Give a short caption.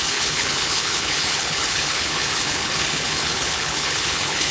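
Thin marinated pork slices sizzling steadily in a little oil in a frying pan.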